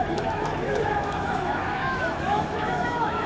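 Crowd of street protesters, many voices shouting and calling over one another.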